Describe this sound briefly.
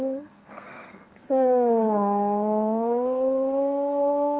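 A voice humming two long held notes with a breath between them.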